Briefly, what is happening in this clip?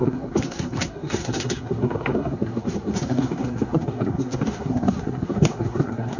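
Soup water heating toward a boil in a stainless steel stock pot: faint, irregular ticking and small bubbling pops.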